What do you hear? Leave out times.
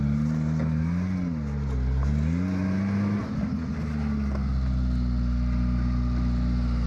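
Suzuki four-wheel drive's engine working under load as it crawls up a muddy rock step, the revs sagging and recovering a few times.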